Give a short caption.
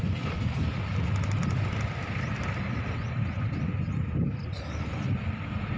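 Steady engine and road noise of a vehicle driving along a rural road, heard from on board.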